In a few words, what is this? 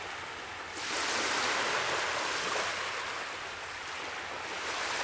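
ocean waves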